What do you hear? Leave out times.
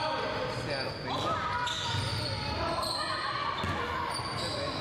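Basketball game on a hardwood gym floor: a ball bouncing in repeated sharp knocks, with players calling and shouting to each other in a large hall.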